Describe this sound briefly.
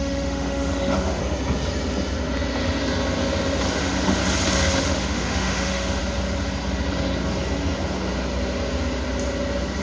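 Tracked excavator's diesel engine running steadily, with scattered clanks and knocks as the bucket works soil, stones and tree debris.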